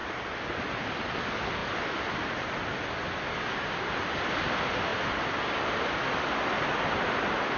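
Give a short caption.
Sea surf at low tide.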